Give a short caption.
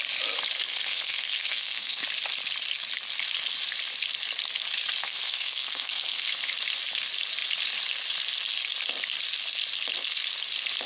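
Climbing perch frying in hot oil in an aluminium kadai.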